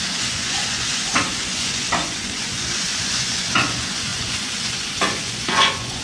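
Shredded potatoes frying on a Blackstone flat-top griddle, a steady high sizzle. A metal spatula clicks and scrapes against the steel cooktop about five times as the potatoes are turned, the sharpest stroke near the end.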